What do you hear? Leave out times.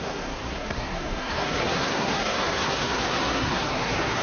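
Ocean surf.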